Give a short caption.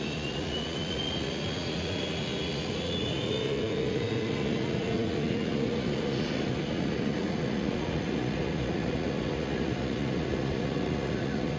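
McDonnell Douglas MD-80's rear-mounted jet engines heard from inside the cabin, spooling up for takeoff. The engine noise grows steadily louder.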